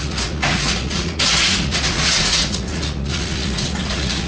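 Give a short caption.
Parchment paper rustling and crinkling in short bursts as it is handled and pressed flat into a metal jelly roll pan.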